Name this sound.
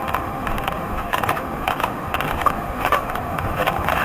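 footsteps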